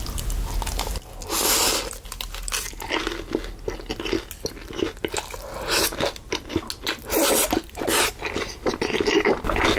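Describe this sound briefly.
Close-miked eating: crunchy fried food being bitten and chewed.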